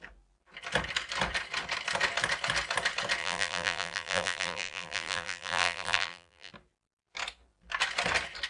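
Sewing machine stitching through crinoline and organza, a fast run of needle clicks. It starts about half a second in, stops for about a second about two-thirds of the way through, and then runs on again.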